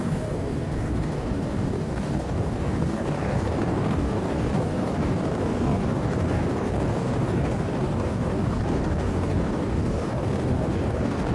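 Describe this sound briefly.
Helicopter running close by: a steady turbine whine over a dense engine and rotor noise.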